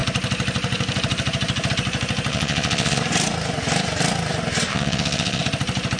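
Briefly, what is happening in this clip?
Hammerhead Twister go-kart engine idling with a steady pulse.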